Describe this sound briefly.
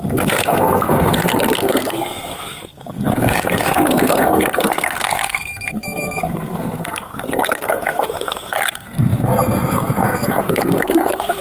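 Scuba diver breathing underwater through a regulator.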